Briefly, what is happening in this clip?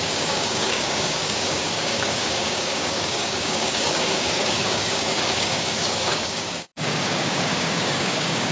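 Heavy downpour: a steady roar of rain with water pouring off a roof edge in streams.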